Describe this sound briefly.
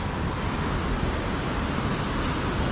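Steady rushing of white water from a small waterfall and rapids tumbling over rocks, growing gradually louder.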